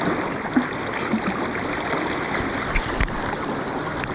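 River current rushing steadily, a constant wash of flowing water, with a couple of faint light knocks about three seconds in.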